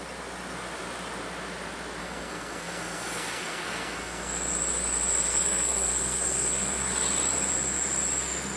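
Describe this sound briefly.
Steady engine and road noise from a vehicle driving along a road.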